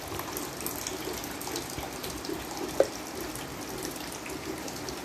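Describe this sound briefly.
Steady rain with water dripping from a leaking ceiling into a plastic basin.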